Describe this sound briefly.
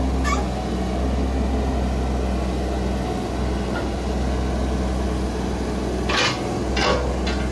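JCB 16C-1 mini excavator's diesel engine running steadily while its hydraulics work the boom and dipper arm.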